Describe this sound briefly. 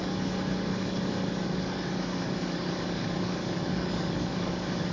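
Suzuki Every kei van's 660 cc three-cylinder engine pulling uphill under load in four-wheel drive, heard inside the cabin.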